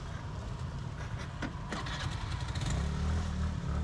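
Motorbike engine running close by, getting louder and steadier about three seconds in, with a couple of sharp clicks shortly before.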